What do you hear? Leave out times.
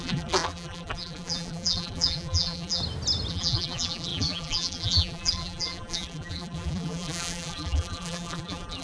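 A songbird singing outdoors.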